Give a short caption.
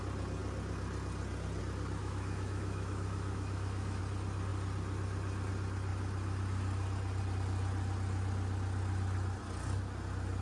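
Tractor diesel engine running steadily.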